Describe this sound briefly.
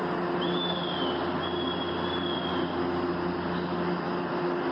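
Metro train noise.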